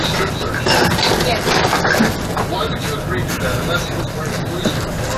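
Rustling and a few short knocks from handling foam packing and small parts while unpacking a mini lathe, most of them about a half to two seconds in.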